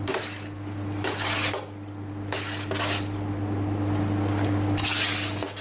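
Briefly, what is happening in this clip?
Cold penne in pesto with cherry tomatoes being tossed by hand in a stainless-steel hotel pan: a series of short, irregular wet rustles and scrapes against the metal tray, over a steady low hum.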